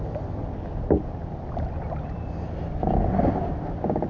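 Handling noise of fishing gear in a kayak: a single sharp knock about a second in, the loudest sound, then a baitcasting reel being cranked, giving a quick run of clicks near the end.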